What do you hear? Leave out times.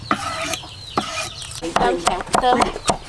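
A knife blade knocking on a thick wooden chopping block as tomatoes are sliced, with scattered single strikes.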